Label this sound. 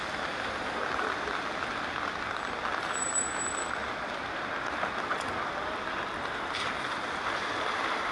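rain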